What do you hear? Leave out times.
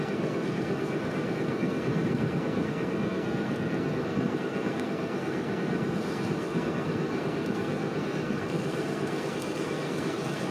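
A boat's engine running steadily, heard from on board, a constant even drone.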